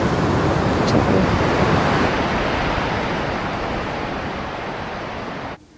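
A steady rushing noise, with no pitch and no rhythm, that loses its highest hiss about two and a half seconds in and then slowly fades.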